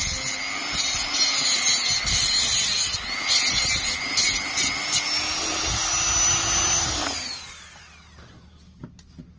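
Corded rotary tool running and grinding in bursts, with a high motor whine; about seven seconds in it is switched off and winds down, its pitch falling away.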